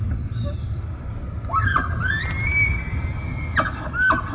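Recorded bull elk bugle played from an interpretive sign's sound button: a whistle that rises and is held high for about two seconds, then breaks off into a run of short yelping notes, over a steady low rumble.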